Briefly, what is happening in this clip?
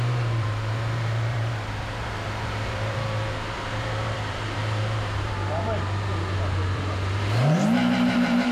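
A GTI's 16-valve petrol engine idling steadily.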